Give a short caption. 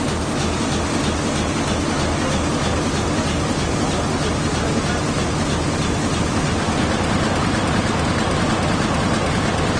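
MAN S6V35 six-cylinder WW1 U-boat diesel engine running and driving an AC generator, a fast, steady beat of firing strokes.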